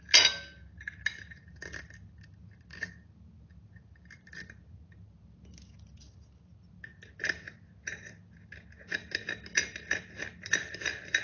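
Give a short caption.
Small metal fittings clinking and scraping against a tempered glass pot lid as its handle is fitted by hand: scattered sharp clicks and taps, with two longer stretches of rattling and scraping, the glass giving a faint ring.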